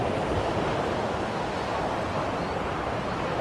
mono-atmo-mkh60-2
mono fisherman village